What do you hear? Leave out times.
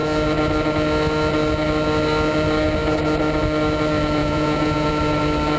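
RC model airplane's motor and propeller running steadily, heard from on board with air rushing past.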